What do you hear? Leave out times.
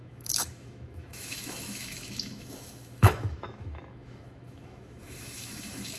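Kitchen faucet running in two spells as acorn squash is rinsed under it.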